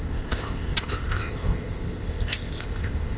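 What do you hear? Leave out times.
Close-up biting and chewing of a burger, heard as scattered short wet clicks and smacks, over a steady low hum in the car cabin.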